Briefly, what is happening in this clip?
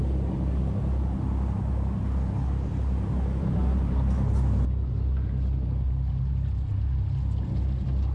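Boat engine running with a low, steady rumble, under wind on the microphone and rushing water, in several clips joined by abrupt cuts.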